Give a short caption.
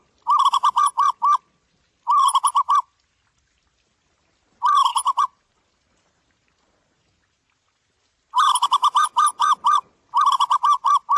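Zebra dove calling.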